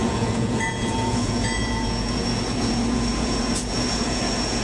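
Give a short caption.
Train moving.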